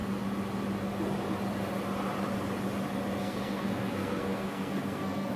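360 kW diesel generator set running inside its sound-attenuating canopy: a steady hum with one strong low tone.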